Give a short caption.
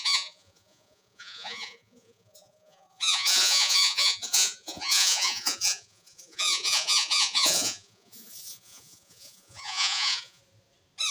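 Parrot chicks begging while being hand-fed.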